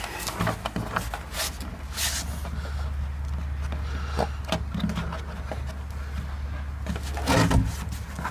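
Handling noise from a large blue plastic barrel being tilted and turned on paving: scattered light knocks and rubbing, with a louder clatter near the end, over a steady low rumble.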